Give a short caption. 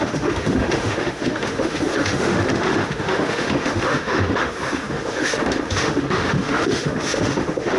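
Several excited dogs crowding close and panting, with scuffling and frequent small knocks from paws and bodies on wooden boards.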